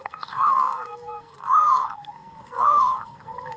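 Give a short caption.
Zebra doves (perkutut) calling.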